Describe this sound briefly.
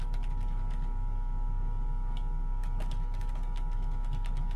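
Computer keyboard typing and clicking in irregular runs, over a steady low hum.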